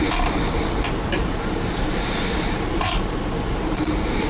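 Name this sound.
computer mouse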